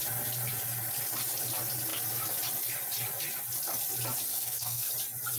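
Bathroom sink tap running steadily with splashing as someone rinses during a wet shave, with a low hum under the rush of water. The water shuts off just before the end.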